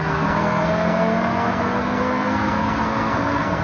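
Audi RS3's turbocharged five-cylinder engine pulling through a tunnel, heard from inside the cabin over steady tyre and wind noise. The engine note rises gently for the first couple of seconds, then holds.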